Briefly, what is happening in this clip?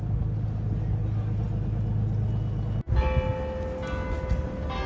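A steady low rumble.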